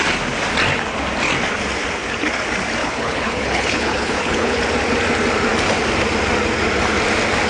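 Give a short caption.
Long-tail boat engine running steadily close by, over water sloshing and wind noise on the microphone.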